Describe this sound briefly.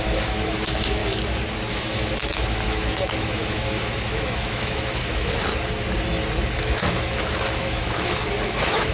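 Handling noise: a few scattered short clicks and taps as small items are handled, over a steady low room hum.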